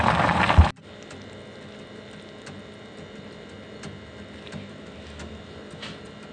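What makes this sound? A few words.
seaweed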